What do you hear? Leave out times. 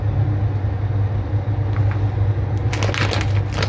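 Plastic packet of shredded mozzarella crinkling in three short bouts as the cheese is shaken out over the lasagna, over a steady low hum.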